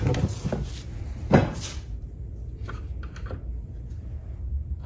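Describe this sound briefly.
Knocks and scrapes of objects being handled and set down on a cluttered workbench.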